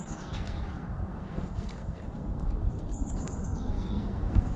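Small bird chirping: a quick run of high notes at the start and another about three seconds in, over a faint low rumble.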